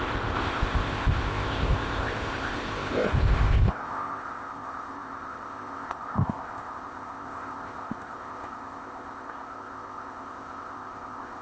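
Water sloshing and splashing as a person wades in a shallow fish pool handling a landing net, over a loud, low rumble. About three and a half seconds in this cuts off suddenly to a steady hiss, with one sharp click a little later.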